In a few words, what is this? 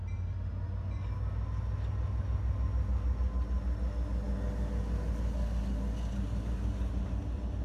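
train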